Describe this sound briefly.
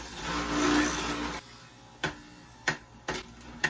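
Electric juicer motor running and grinding celery fed down the chute.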